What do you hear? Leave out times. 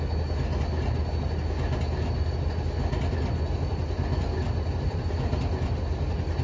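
BNSF 7876 diesel-electric locomotive idling: a steady low engine drone with a thin, steady high whine over it.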